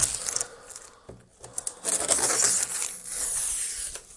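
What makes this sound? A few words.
plastic film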